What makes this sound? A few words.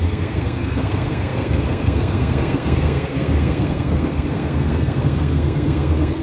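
diesel locomotive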